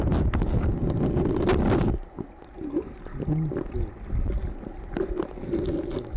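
Stream water heard by a submerged camera: a loud muffled rush with bubbling and gurgling, broken by sharp clicks and knocks. The rush eases about two seconds in and swells again near the end.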